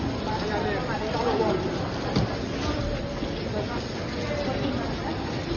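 Indistinct voices of people talking in a large, hard-floored terminal hall over a steady hiss.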